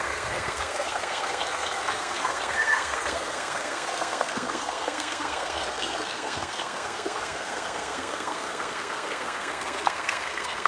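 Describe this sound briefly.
Shallow stream water trickling and splashing as hands scoop it and splash it over legs and feet.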